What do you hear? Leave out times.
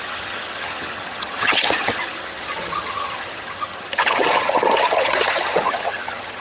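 A hooked bass splashing and thrashing at the water's surface while it is fought to the boat and landed. The splashing comes in several short bouts.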